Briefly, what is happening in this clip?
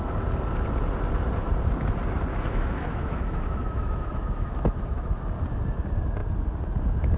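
Wind rumbling on the microphone of a vehicle moving along a road, with a faint steady whine from its motor that drifts slowly in pitch.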